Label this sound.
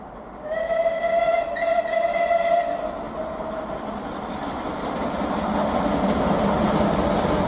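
steam train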